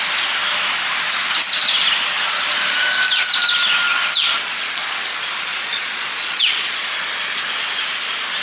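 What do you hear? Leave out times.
Outdoor animal chirping.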